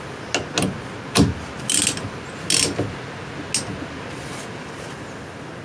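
Socket ratchet and metal hand tools clicking at the brake caliper's banjo bolt: a few single clicks, two short bursts of ratchet clicking around one and a half and two and a half seconds in, and a last click just after four seconds.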